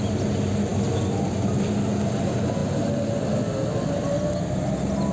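Large fuel tanker truck's diesel engine running steadily as it drives along a wet road, with a constant hiss of tyres on water over the low hum.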